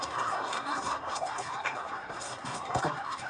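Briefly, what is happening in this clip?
A busy, warbling background track laid over the scene, with short clicks of noodle slurping and chopsticks.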